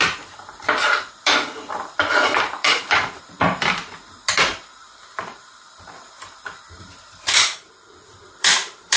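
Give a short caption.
Kitchen knife chopping carrots on a wooden cutting board.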